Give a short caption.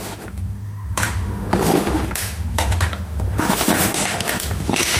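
Clear plastic packaging crinkling and rustling as hands pull it off a carded toy accessory set, an irregular crackle with a couple of short pauses.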